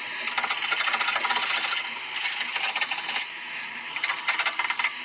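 Hand scraper scraping old underseal off the steel of a car's wheel arch, in rapid scratchy strokes that come in several spells with short pauses between them.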